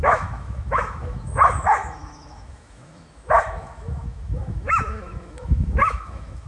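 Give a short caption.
A young Styrian coarse-haired hound barking at wild boar.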